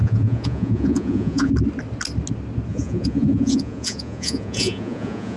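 Irregular small metal clicks and light scraping as the lens cap of a Huygenian microscope eyepiece is fitted and screwed back onto its metal barrel by hand, with soft handling noise.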